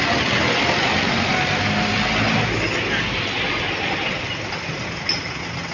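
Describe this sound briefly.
Diesel engine of an ACE Hydra pick-and-carry crane running steadily at low speed.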